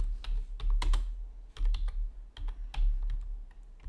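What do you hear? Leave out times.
Typing on a computer keyboard.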